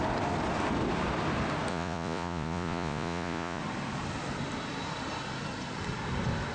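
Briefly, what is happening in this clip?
Street traffic with wind buffeting the microphone.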